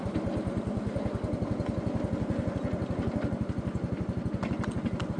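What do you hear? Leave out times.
Small gasoline engine of a ride-on backyard-railroad train running steadily at an even speed as it hauls a loaded gondola car along the track.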